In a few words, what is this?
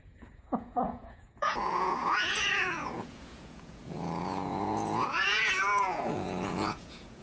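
cat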